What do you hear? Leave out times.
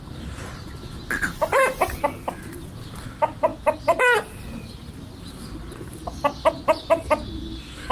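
Desi rooster clucking.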